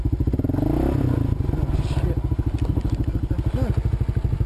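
Kawasaki KLR 650's single-cylinder engine running under way, its exhaust pulses coming as a rapid, even beat.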